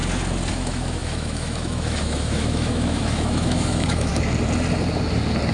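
Diesel engine of an Isuzu dump truck running steadily at low revs as the truck crawls along.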